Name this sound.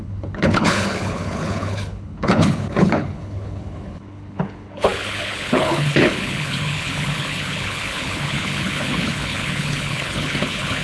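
water tap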